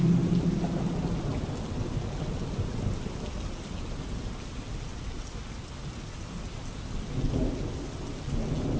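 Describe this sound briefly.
Steady rain with thunder rumbling.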